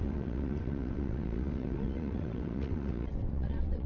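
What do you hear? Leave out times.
Steady airliner cabin noise, a broad even rumble with a faint steady whine.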